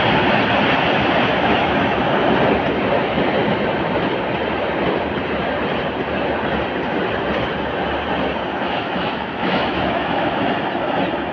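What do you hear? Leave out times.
Passenger train approaching and crossing a steel-girder river bridge.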